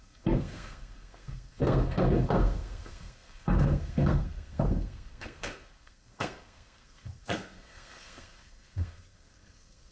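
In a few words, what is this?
knock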